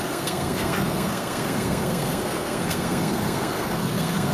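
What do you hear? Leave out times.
Stone-slab factory machinery running steadily.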